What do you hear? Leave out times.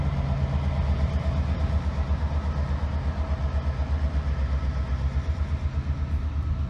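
Two CSX diesel-electric locomotives pass at low speed with their engines droning steadily, pulling hopper cars.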